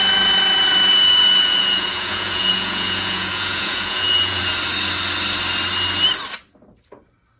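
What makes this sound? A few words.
power drill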